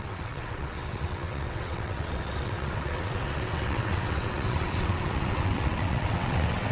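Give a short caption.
A freight train passing close by.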